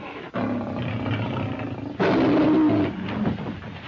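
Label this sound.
lion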